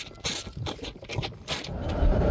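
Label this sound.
calf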